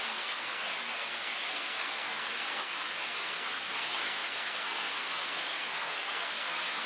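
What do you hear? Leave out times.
Lata Iskandar waterfall: water cascading down steep rock slabs, a steady, even rushing hiss.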